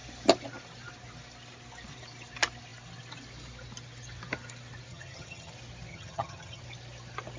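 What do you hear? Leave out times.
A steady low hum with scattered sharp clicks and light knocks.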